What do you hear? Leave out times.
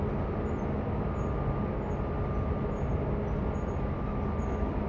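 Tobu 10030 series electric train running steadily between stations, heard from inside the car: continuous rumble of wheels on rail with a motor and gear hum whose tones drift slowly in pitch.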